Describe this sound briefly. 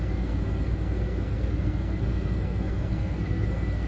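Massey Ferguson tractor's diesel engine running steadily under way, heard from inside the cab, with a deep rumble and a thin steady high whine over it.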